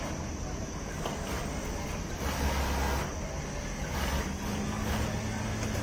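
Industrial sewing machines running on a garment factory floor: a continuous mechanical din with a steady motor hum, a louder low rumble about two and a half seconds in, while a Pegasus machine topstitches a T-shirt neck.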